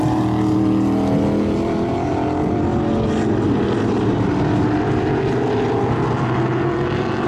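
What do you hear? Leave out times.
Several vintage modified race cars' engines running on a short oval track, a loud continuous drone of overlapping engines.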